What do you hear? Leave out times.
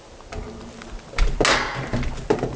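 Lever handle and latch of a steel door being tried.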